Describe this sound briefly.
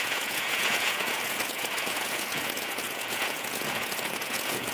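Ground fountain firework.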